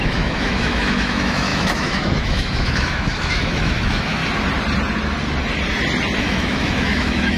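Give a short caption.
Busy road traffic: heavy diesel trucks, cars and motorbikes driving past in a steady rumble.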